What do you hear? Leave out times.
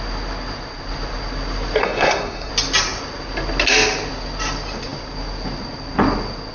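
Aluminium stockpot lid and metal utensils clinking and knocking against the pot: a scattered series of short, sharp metallic knocks.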